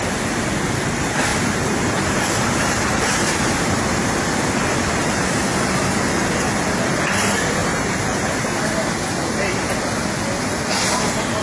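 Steady rushing of floodwater, an even noise with a few brief louder swells.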